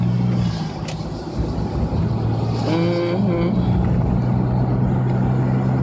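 Car running, heard from inside the cabin as a steady low engine drone with road rumble. A brief pitched tone sounds about two and a half seconds in.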